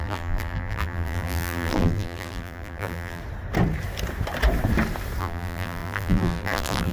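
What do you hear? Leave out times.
Car doors, trunk lid and trunk floor cover of a 2014 Toyota Camry being opened and shut by hand: several separate thumps and clunks.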